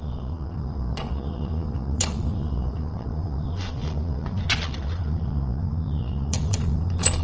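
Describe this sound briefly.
Light metal clicks and clinks, about half a dozen at irregular intervals, as the coupler and lock washer are worked off by hand at the pinion shaft end of a Ford Model A differential. A steady low hum runs beneath them.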